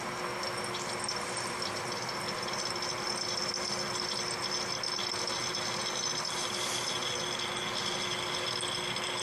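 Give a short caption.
Sodium hydroxide solution running in a thin stream from an open burette into an Erlenmeyer flask of vinegar: a faint, steady trickle of titrant run in quickly to bring the titration near its endpoint. Under it is a steady room hum with a few faint ticks.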